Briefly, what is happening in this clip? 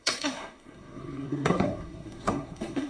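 A spoon stirring macaroni in an aluminium pressure cooker, clinking and knocking against the pot's sides.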